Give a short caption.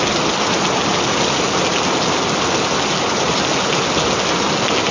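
Steady rain: a dense, even hiss with faint ticks of single drops scattered through it.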